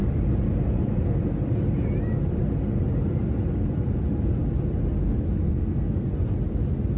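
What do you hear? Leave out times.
Loud, steady roar inside an Airbus A320-200's cabin as the jet lands and rolls out on the runway.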